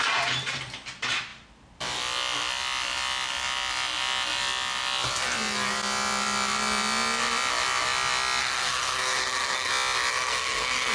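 A few sharp clicks, then a small handheld electric pet-grooming tool switches on abruptly about one and a half seconds in and runs steadily, with a lower tone coming and going over it.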